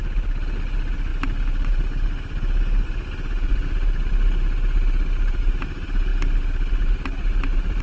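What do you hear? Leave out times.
Dirt bike engine running steadily close to the microphone, with wind and trail bumps rumbling on the mic.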